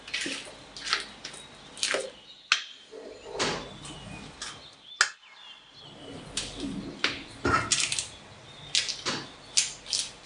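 Kitchen prep sounds: utensils tapping, clinking and scraping against bowls and dishes in an irregular series of short, sharp sounds.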